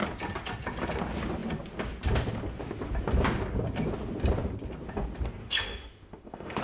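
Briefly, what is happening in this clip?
Hand-lever hydraulic bench press being worked to squeeze the two halves of a metal sail eyelet together under about 20 tonnes, with irregular knocks and clatter of the lever and steel dies and the rustle of heavy sailcloth.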